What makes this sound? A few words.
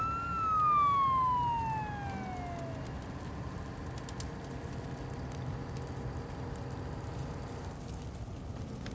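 siren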